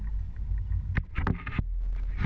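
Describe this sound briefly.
Steady low rumble of wind and water aboard a small fishing boat at sea.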